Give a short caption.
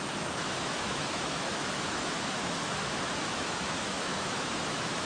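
Waterfall and mountain stream rushing over boulders, a steady rush of water.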